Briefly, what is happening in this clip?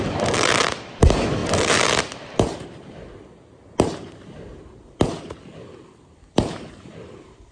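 A consumer fireworks cake firing a rapid string of aerial shots.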